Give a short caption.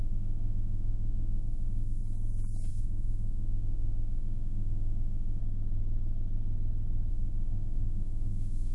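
Car engine idling steadily at a fast warm-up idle a few minutes after a cold start, heard from inside the cabin.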